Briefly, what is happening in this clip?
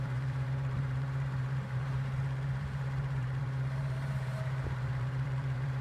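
Austin-Western motor grader's engine running steadily at an even speed.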